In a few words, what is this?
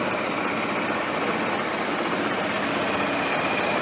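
scooter engine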